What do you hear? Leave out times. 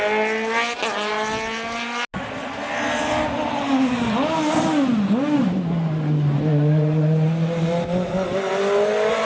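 Group CN sports-prototype race car engine revving hard as it accelerates uphill, its note climbing through each gear and dropping back at the upshifts.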